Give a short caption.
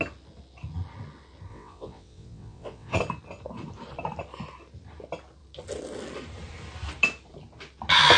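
Light clicks and scrapes of a plastic ladle against a cup of hot chocolate.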